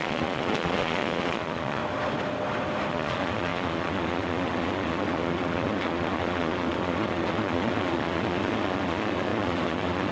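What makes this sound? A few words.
rock crusher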